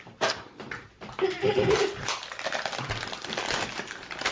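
Blind-bag foil wrappers crinkling and small plastic toys clicking as they are unwrapped and handled, with many short clicks throughout and a brief voiced hum about one and a half seconds in.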